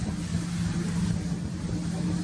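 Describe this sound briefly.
Union Pacific diesel locomotives pulling a coal train past at speed: a steady low engine drone with a constant hum.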